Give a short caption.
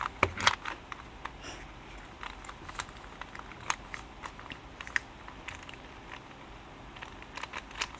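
Plastic pieces of a Ghost Cube, a 3x3 shape-mod twisty puzzle, clicking and clacking irregularly as its layers are turned by hand.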